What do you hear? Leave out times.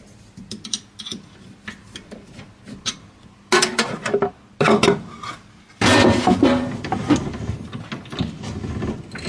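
Scattered small metal clicks and taps as a lathe chuck is seated on the spindle and its mounting nuts are tightened with a wrench.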